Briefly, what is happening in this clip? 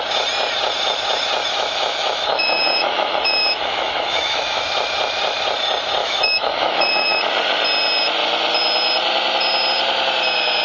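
Engine sound of a radio-controlled model truck or construction machine, running steadily and rising and falling in pitch as it is driven.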